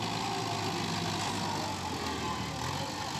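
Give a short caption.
Farm tractor's diesel engine running steadily under load as it pulls a disc plough through dry soil.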